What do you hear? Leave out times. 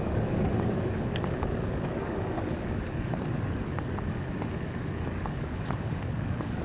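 Night insects chirping: a continuous high pulsing trill.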